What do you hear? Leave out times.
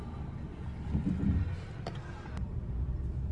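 Steady low rumble of road and engine noise heard from inside the cabin of a moving passenger van.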